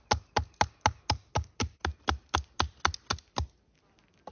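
A wooden baton knocking on the spine of a knife, about four strikes a second, driving the blade down to split a maple branch lengthwise. The strikes stop about three and a half seconds in, with one faint knock near the end.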